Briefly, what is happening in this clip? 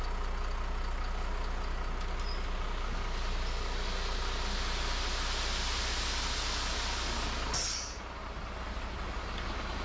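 Truck engine running steadily to power the Hiab 102 loader crane.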